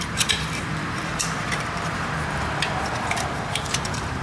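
A few short, sharp metallic clicks as a caliper cover's metal mounting clip and bracket are slid into place on a Brembo brake caliper, two close together about half a second in and then scattered fainter ones, over a faint steady hum.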